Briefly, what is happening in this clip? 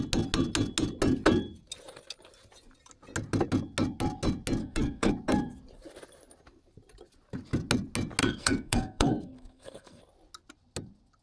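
Steel hammer driving nails through a metal joist hanger into a wooden I-joist.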